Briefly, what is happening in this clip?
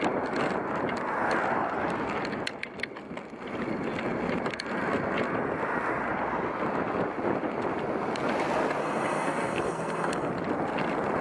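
Steady wind rush over a bicycle-mounted camera's microphone while riding, with cars going past close alongside.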